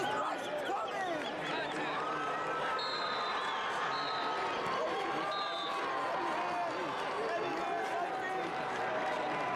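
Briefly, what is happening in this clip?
Arena crowd at a wrestling tournament: many people shouting and yelling at once in a large echoing hall, with short shrill whistle blasts now and then from referees on the mats.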